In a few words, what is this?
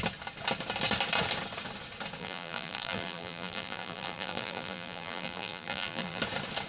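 hedgehog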